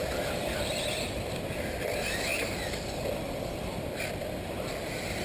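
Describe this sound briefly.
Electric 1/8-scale RC buggies racing on a dirt track: motor whine rising and falling over a steady rush of noise.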